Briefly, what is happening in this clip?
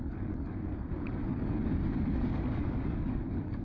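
Wind buffeting an action camera's microphone, mixed with the rumble of mountain bike tyres on a dry dirt trail during a fast downhill descent.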